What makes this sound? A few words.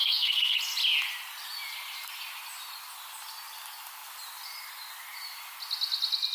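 bird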